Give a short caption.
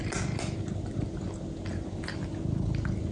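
Domestic cat purring softly, a low steady rumble, with a few short sharp clicks.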